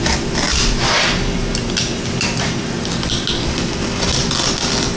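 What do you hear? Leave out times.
Utility knife cutting through carpet on a plywood bench.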